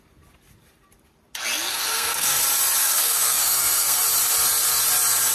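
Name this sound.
grinder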